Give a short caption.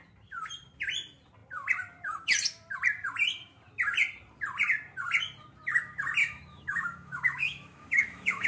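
A caged pitohui.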